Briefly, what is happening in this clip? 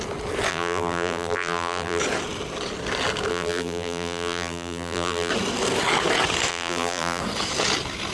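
Ice skate blades on hard natural black ice: strokes scraping and clicking as skaters glide past, with a steady hum underneath.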